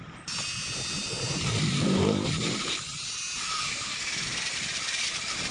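Handheld rotary tool switched on just under half a second in and running steadily, its bit grinding carbon deposits out of the port of a Suzuki Gixxer 150 cylinder head. Its high whine dips briefly in pitch about two and a half seconds in as the bit bears on the metal.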